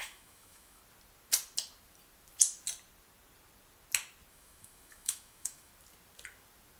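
Crab-leg shells cracking and snapping as they are broken apart by hand, close to the microphone: a string of about ten sharp, irregular clicks over several seconds.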